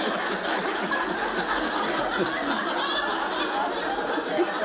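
A live audience laughing together at a joke.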